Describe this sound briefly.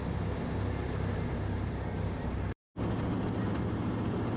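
Steady engine and tyre-on-road noise of a camper van cruising on a highway, heard from inside the cab.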